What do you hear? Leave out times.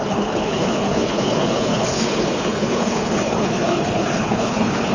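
SEPTA Silverliner V electric multiple-unit train pulling out and accelerating past, its traction motors giving a whine that climbs in pitch over the rumble of wheels on rail. Sharp clicks come at intervals.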